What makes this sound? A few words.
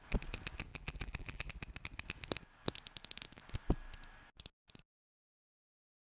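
magnet spheres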